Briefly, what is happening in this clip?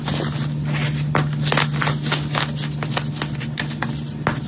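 Clumps of baking soda crunching and crumbling between the fingers: a dense, irregular crackle of small breaks, with a steady low hum underneath.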